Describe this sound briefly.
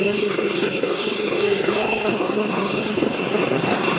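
Forest ambience.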